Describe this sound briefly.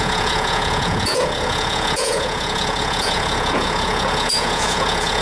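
Caterpillar D8 crawler dozer's diesel engine running steadily as the dozer creeps forward on a lowboy trailer deck, with scattered clanks from its steel tracks.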